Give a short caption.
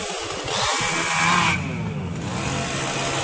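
Leafy branches of a fallen tree rustling and scraping as they are hauled and dragged across the road, in loud surges that rise and fall.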